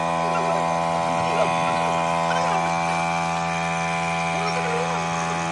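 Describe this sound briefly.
Steady hum at one fixed pitch, with faint wavering sounds over it.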